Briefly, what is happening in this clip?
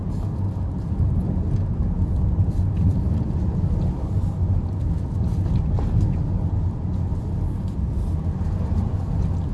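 Car driving along a narrow winding paved road, heard from inside the cabin: a steady low rumble of engine and tyres.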